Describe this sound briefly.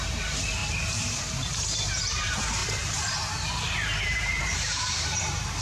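Outdoor ambience: a steady low rumble with scattered short high chirps and calls, a couple of them falling in pitch.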